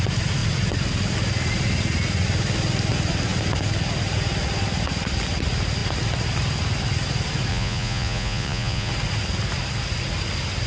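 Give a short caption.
Rain falling on forest leaves: a steady hiss with scattered drops ticking, over a steady low rumble and a thin steady high-pitched tone.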